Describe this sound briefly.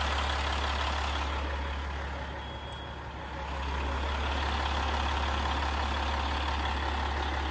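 Caterpillar 3406E diesel engine of a Kenworth T600 running, with a dash warning buzzer beeping repeatedly.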